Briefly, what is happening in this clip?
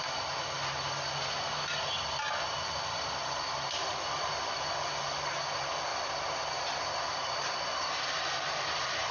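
Steady roar of gas stove burners under pans of boiling clams and snails, with a few sharp clinks of utensils and pans against metal.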